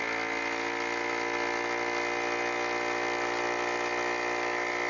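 Ziploc vacuum sealer's electric pump motor running steadily with a whining hum, drawing the air out of a vacuum-seal bag.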